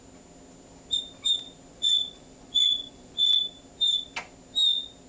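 African grey parrot whistling a run of about eight short, high notes, all at one pitch and spaced roughly half a second apart. A sharp click comes about four seconds in.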